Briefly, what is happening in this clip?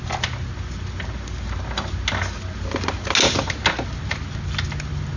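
Metal roller drive chain clinking and rattling in short, irregular bursts as it is handled and fed onto the track kit's sprocket.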